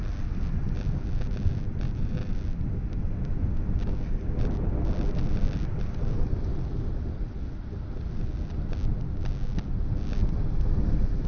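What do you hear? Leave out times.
Sea surf washing against a shore of boulders, nearly buried under a loud, steady low rumble of wind on the microphone.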